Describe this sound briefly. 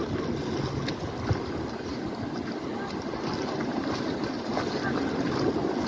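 Steady rushing of water running down the travertine terraces and cascades, with gusts of wind on the microphone.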